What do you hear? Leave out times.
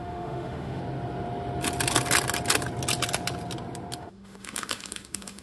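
A shop's glass-door freezer case opening with a soft thump, its fan humming steadily with a held tone.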